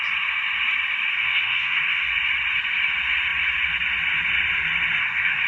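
Steady hiss of radio static from an Apollo 11 air-to-ground mission audio clip, played through the diorama's small speaker, with no voice on the channel.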